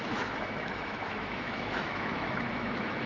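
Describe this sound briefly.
Water running steadily from a stone fountain's spout into its basin, an even trickling splash.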